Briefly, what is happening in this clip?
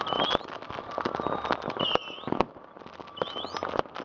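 Fireworks and firecrackers going off non-stop: many sharp bangs and crackles overlapping at uneven intervals, with warbling whistles sounding again and again among them.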